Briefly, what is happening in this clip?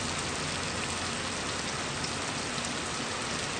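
Heavy rain falling steadily, an even, continuous hiss of rainfall with no single drops standing out.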